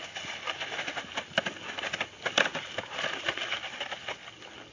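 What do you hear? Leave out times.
Crackling and rustling of dry grass and wood with many sharp snaps as a rough collie mouths and chews a stick.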